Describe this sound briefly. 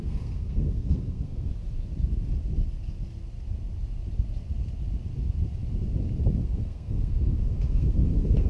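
A hand digger scraping and chopping into wood-chip mulch and sandy soil, with crunching and rustling of the chips, in uneven bursts.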